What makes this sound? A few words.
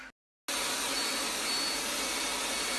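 air cooler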